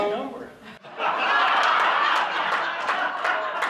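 A man's voice for a moment, then, about a second in, an audience laughing together with scattered clapping.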